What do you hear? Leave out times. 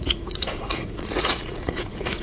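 A person chewing crispy fried chicken, with scattered crunches and small wet clicks.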